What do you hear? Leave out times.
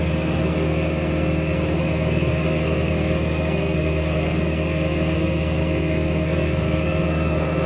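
Speedboat engine running at a steady speed, a loud, even drone that neither rises nor falls.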